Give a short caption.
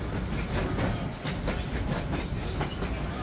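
Open-air railroad excursion car rolling along the track: a steady low rumble of the wheels with a running clickety-clack of the wheels over the rail.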